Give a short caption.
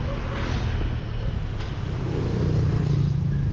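Motor scooter engine running while riding through city traffic, with road and wind noise.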